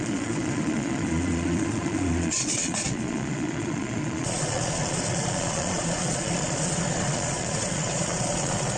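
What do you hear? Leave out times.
Stainless steamer pot heating on a stovetop burner, a steady low rumble.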